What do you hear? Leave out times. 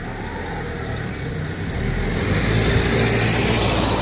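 A motor vehicle passing by out of sight.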